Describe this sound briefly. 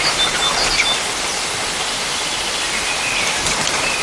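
Small birds calling: short, high chirps and whistles.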